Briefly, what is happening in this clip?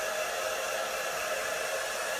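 Handheld hair dryer blowing steadily: a constant rushing of air with a faint, steady whine over it.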